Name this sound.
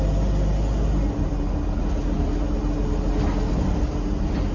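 bus engine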